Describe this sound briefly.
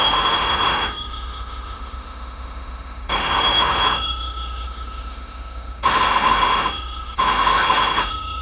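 Telephone bell ringing: four rings, the last two close together.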